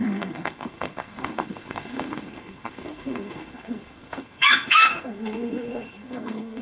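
Puppy play-growling as it tugs at its toys, with two sharp yaps in quick succession about two-thirds of the way in, then a steadier low growl.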